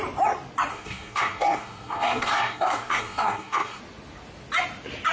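Small dogs barking in a rapid string of short, sharp yaps, about two a second, with a brief pause about three and a half seconds in.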